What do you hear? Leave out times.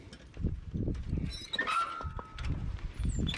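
A mule team pulling a riding plow through garden soil: low rumbling and the rattle of the plow's metal frame and harness chains.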